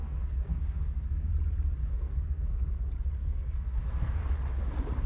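Wind buffeting the microphone in a steady low rumble, over sea washing against the rocks, with a louder wash of surf about three and a half seconds in.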